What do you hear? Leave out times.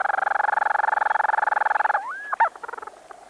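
Leach's storm petrels, two birds calling close up in a burrow. Short bursts of rapid stuttering chatter alternate with long, steady churring purrs that rise in pitch as they begin.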